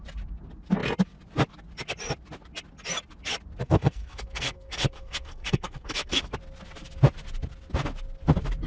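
Wooden box panels and a bar clamp being handled: irregular knocks, clicks and scrapes of wood and clamp, starting about half a second in.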